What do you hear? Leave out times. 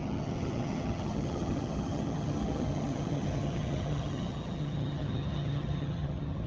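The three jet engines of a McDonnell Douglas MD-11F freighter at takeoff power through the takeoff roll and initial climb.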